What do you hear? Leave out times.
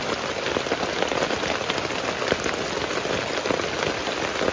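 Heavy rain pouring down in a steady, dense patter of drops.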